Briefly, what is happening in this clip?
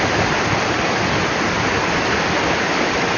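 Steady outdoor wind noise on a phone microphone.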